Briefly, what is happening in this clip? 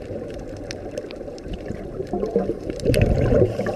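Muffled underwater water noise, a steady rush with little high end.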